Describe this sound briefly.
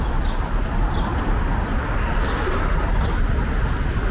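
Street ambience: a steady low rumble.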